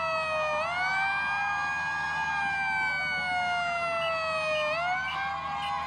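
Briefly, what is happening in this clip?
Siren wail played as an effect in a marching band's show.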